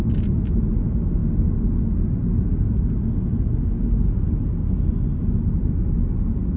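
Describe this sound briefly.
A car driving along, heard as a steady low rumble of engine and road noise, with a few faint clicks now and then.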